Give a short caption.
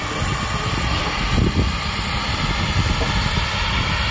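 Union Pacific Big Boy No. 4014, a 4-8-8-4 steam locomotive, rolling slowly past with its train: a steady low rumble with a few light knocks.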